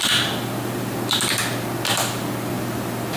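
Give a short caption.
Computer keyboard typing terminal commands in short runs of keystrokes.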